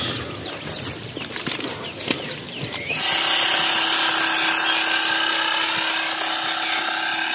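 A small electric air pump running steadily from about three seconds in, inflating a boat through a hose, with a fixed-pitch hum and hiss that cuts off abruptly at the end. Before it starts there is only faint outdoor background.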